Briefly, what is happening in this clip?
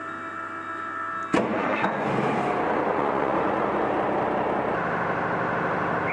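Ferry machinery running loudly.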